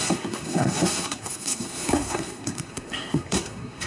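Cardboard shipping box being handled and opened: scattered rustles and scrapes of cardboard, with a sharp knock about three and a half seconds in.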